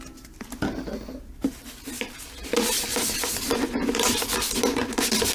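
Rapid, continuous scratching and rubbing on hard plastic as a printed design is scraped off the outside of a plastic yogurt bucket. It starts in earnest about three seconds in, after a few faint handling knocks.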